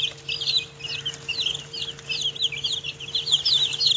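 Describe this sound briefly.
A flock of baby chicks peeping continuously, many short high chirps overlapping without a break.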